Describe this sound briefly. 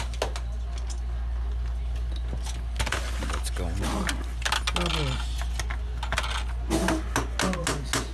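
Hands handling a PS4 power supply unit and the console's opened chassis: scattered plastic and metal knocks.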